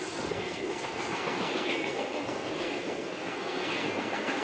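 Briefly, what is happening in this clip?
Intermodal freight train passing close by, its trailer-on-flatcar and double-stack cars rolling with a steady rumble and rhythmic wheel clacking.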